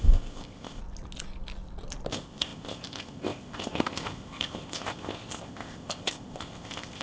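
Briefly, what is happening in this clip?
Two people biting and chewing crunchy hard-shell tacos close to the microphone: irregular sharp crunches with chewing between them.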